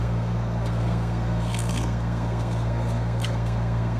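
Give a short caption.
Steady low hum of a window air conditioner running.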